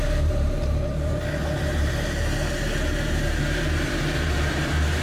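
Off-road vehicle's engine running under load with a steady, low pulsing drone as it is driven through mud. A broad hiss rises in about one and a half seconds in.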